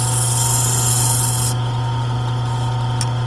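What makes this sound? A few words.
lathe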